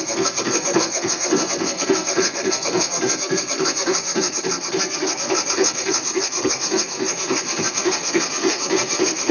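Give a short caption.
Shuttleless rapier loom with a dobby, running at speed while weaving cotton cloth.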